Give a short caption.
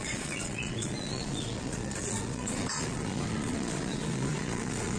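Birds chirping faintly over a low steady background rumble.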